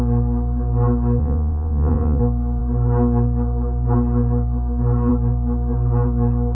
South River City, Austin, TX, USA - Jardine's Ceiling Fan
Recorded with a pair of JrF c-series contact mics and a Marantz PMD661